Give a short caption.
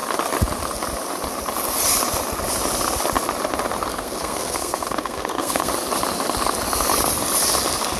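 Steak sizzling and spitting in a hot frying pan, a steady crackling hiss.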